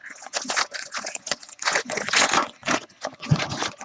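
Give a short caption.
Baseball card packs being torn open and handled: foil wrappers tearing and crinkling in irregular crackles and rustles, with a couple of soft knocks.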